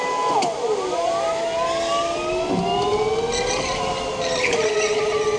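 Electric go-kart motors whining, with several tones from more than one kart. The main whine drops in pitch about half a second in as the kart slows into a corner, then climbs again as it accelerates out.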